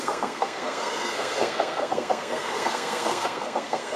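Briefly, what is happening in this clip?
East Coast High Speed Train (InterCity 125) Mark 3 coaches passing close by, a steady rushing rumble with the wheels clicking over the rail joints.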